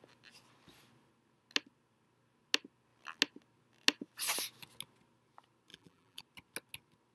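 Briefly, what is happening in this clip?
Computer keyboard keys and mouse or trackpad clicks tapping irregularly as a search term is typed.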